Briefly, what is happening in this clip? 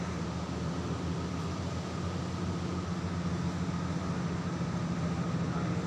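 Steady drone of electric fans running, a large wall-mounted circulator fan and ceiling fans.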